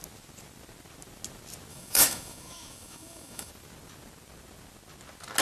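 Coins being handled on a hard surface: a single sharp click about two seconds in, a few faint ticks, then a quick run of small clinks near the end as coins are picked up and set down.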